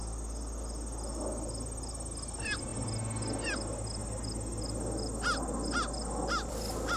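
Woodland insects trilling steadily at a high pitch with a regular ticking chirp, while a bird gives short, downward-sweeping calls, a couple about two and a half seconds in and a quicker run of five over the last two seconds.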